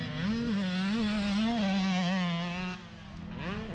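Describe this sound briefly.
Motocross dirt bike engines revving on the track, the pitch rising and falling with the throttle.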